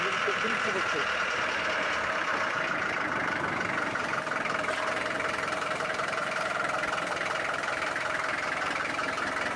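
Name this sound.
car engine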